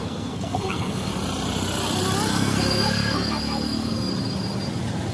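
Street traffic: a motor vehicle's engine rumbling past, swelling and fading in the middle, with people's voices in the background.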